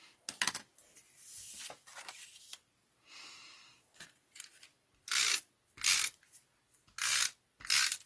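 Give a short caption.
Hand-crafting sounds of paper and cardstock being worked: a few light clicks and taps.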